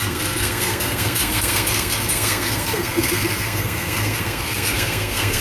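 Hay bale elevator running, a steady mechanical clatter of its chain and slats over a low motor hum as it carries a bale upward.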